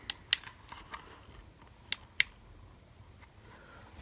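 Small plastic clicks and taps from hands working a plastic solar LED spotlight and its cable plug as it is switched on. The clicks come scattered, with two sharper ones a little past two seconds in.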